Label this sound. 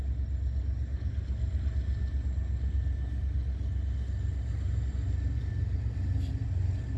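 diesel locomotive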